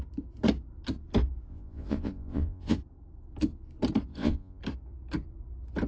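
Ford Bronco's automatic gear shift lever being wiggled back and forth in gear: an irregular run of sharp plastic clicks and clacks, about three a second. The loose play is what the owner calls a cheap, flimsy, clunky-feeling shifter.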